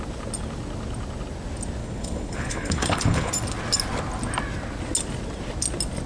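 Basset hound puppy nosing and snuffling through snow, louder for a second or two in the middle, with scattered small metallic clinks from her collar tags as she moves.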